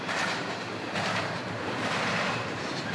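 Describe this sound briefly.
Double-stack intermodal container train of well cars rolling past.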